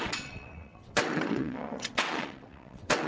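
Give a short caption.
Ruger Bisley-frame .45 Colt/.45 ACP convertible single-action revolver being fired.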